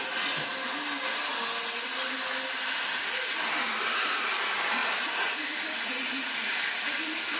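Oxy-fuel cutting torch giving a steady hissing rush as its flame and oxygen jet cut through car body steel.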